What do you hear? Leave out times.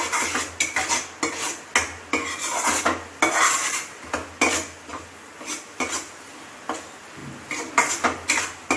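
Water-soaked spice masala frying in hot oil in a kadhai, sizzling, while a metal spoon stirs and scrapes the pan in short repeated strokes.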